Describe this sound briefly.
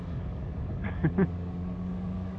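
Motorcycle engine running steadily on the move, heard from on board.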